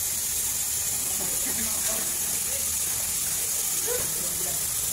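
Steady high-pitched hiss with faint, scattered murmurs of distant voices underneath.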